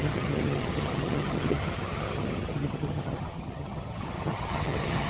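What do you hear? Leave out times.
Wind buffeting the microphone, with rushing, splashing water underneath, rising and falling in gusts.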